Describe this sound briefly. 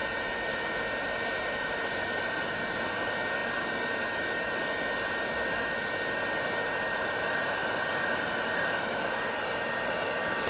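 Electric heat gun running steadily, a blowing rush with a thin fan whine, as its hot air shrinks a PET bottle onto a wooden form.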